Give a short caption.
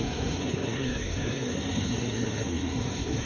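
Airbus A380 jet engines running at taxi power as the four-engined airliner rolls past close by: a loud, steady noise with faint steady low tones underneath.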